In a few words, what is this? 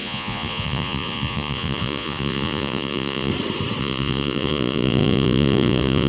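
vehicle engine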